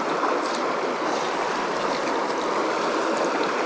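Shallow river flowing over rocks: a steady, even rush of water.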